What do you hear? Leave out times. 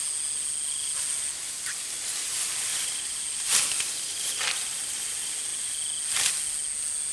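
Outdoor ambience: a steady, high insect drone that breaks off now and then.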